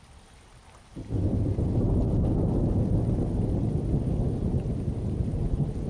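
Rain falling, with a loud, low rumble of thunder that comes in suddenly about a second in and keeps rolling.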